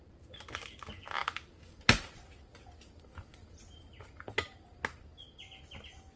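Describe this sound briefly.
Small birds chirping now and then, over handling noises: rustling and tearing.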